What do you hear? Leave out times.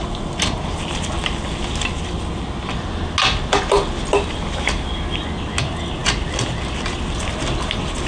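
Wrench and loose nuts clinking against metal as nuts are taken off a Porsche 912 engine case: scattered light ticks.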